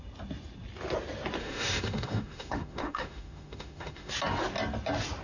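Silicone spatula stirring milk in a small stainless steel saucepan: faint scrapes and irregular light taps against the pot, starting a second or two in, with the loudest taps near the end.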